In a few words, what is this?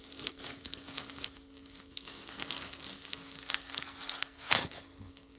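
handling noise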